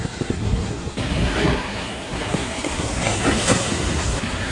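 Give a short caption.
Wind rushing over an action camera's microphone during a fast ski descent, mixed with the hiss of skis running through powder snow; the rush swells and falls in several strong surges.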